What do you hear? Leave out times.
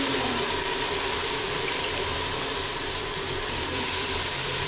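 Hot oil and masala sizzling in a pressure cooker as handfuls of wet, soaked moong dal are dropped in: a steady hiss.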